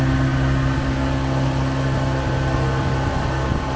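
Outboard motor of a small fiberglass launch running at a steady speed, heard from aboard the boat as a constant, even drone.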